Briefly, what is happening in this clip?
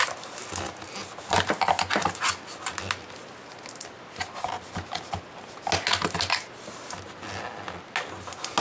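Plastic housing of a Lenovo IdeaPad Flex 14IWL laptop being pried apart by hand, its snap-fit clips clicking and snapping loose.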